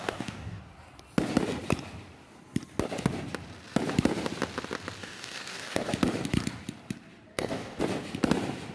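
Consumer aerial fireworks going off in quick succession: repeated sharp bangs of bursting shells, loud clusters every second or two, with crackling sparks and booms echoing between them.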